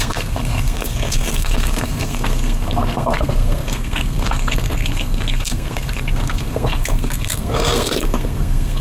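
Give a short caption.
Close-miked chewing of raw fish (sashimi): a steady run of small mouth clicks.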